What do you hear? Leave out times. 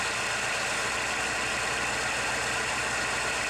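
An engine idling steadily and evenly, with no change in speed.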